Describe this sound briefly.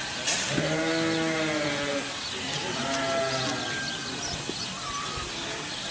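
Livestock bleating faintly.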